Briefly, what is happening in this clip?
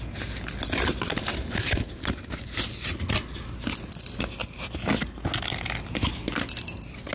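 Small round metal eyeshadow pans from a ZOEVA Caramel Melange palette clinking and rattling on concrete as the palette is pulled apart: many quick, sharp clicks and taps.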